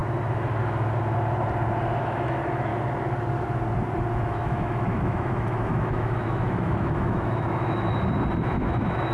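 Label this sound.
diesel locomotive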